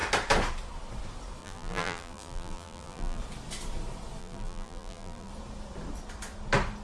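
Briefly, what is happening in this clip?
Inside a moving tram.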